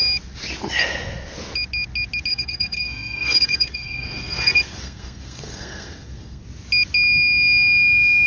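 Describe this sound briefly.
Minelab Pro-Find 40 pinpointer beeping on one fixed high pitch, sometimes in quick pulses and sometimes as a steady held tone, as it is worked over a buried metal target in a freshly dug hole. Brief scuffs of soil being handled come in between.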